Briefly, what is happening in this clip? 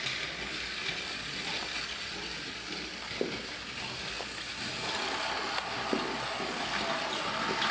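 Motorised Thomas toy train running on blue plastic track: a steady whirring and rattling of its small motor and gears, with scattered clicks of plastic pieces.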